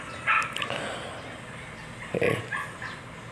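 A dog barking faintly a few short times, the loudest bark about halfway through.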